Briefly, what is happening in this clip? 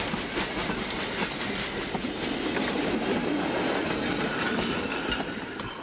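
LMS Ivatt Class 2MT 2-6-0 steam locomotive working a mixed freight, its exhaust chuffing in rapid, even beats that grow louder as it approaches. As it passes.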